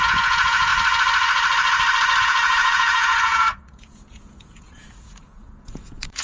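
A 12 V electric scissor car jack's motor running with a steady high whine, then cutting off suddenly a little under three and a half seconds in. A few faint clicks follow near the end.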